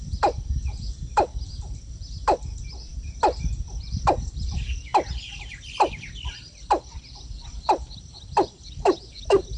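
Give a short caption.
Watercock calling.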